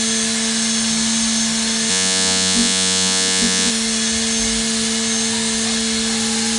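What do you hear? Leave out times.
Hermle C400 five-axis CNC mill's spindle turning a small carbide cutter at steady high speed while it machines dry aluminium: a steady whine over a light hiss of cutting.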